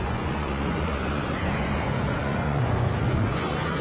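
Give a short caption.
Steady, loud outdoor background noise with a constant rushing character.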